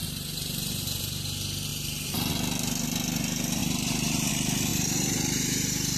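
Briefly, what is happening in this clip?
A small engine runs steadily, with a low even hum.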